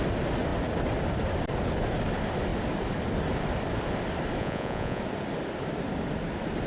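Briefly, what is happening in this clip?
River water spilling over a low concrete weir, a steady rushing noise.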